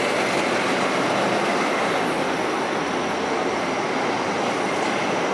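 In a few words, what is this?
street traffic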